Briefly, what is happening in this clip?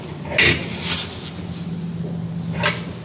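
Total 10-inch steel adjustable wrench clanking and clicking against a bolt head clamped in a steel bench vise as it is fitted and worked by hand. The sound is a scatter of sharp metal knocks in small clusters.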